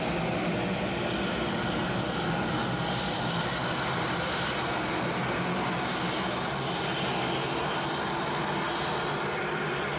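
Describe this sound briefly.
Airbus A320 jet engines running steadily at low power as the airliner rolls along the runway, a continuous rush and whine.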